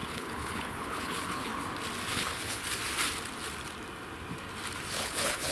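Plastic bag rustling and crinkling as whole fish are handled and rubbed with salt inside it. The rustling is louder about two to three seconds in and again near the end.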